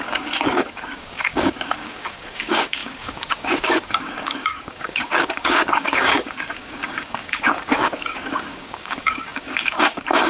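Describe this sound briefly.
A person eating soup: slurping broth from a spoon and chewing, with many sharp, irregular wet mouth clicks and smacks.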